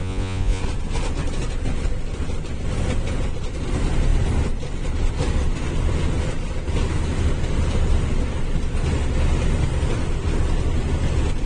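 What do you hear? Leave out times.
A truck's diesel engine and tyres running steadily on a wet road, heard as a heavy low drone inside the cab.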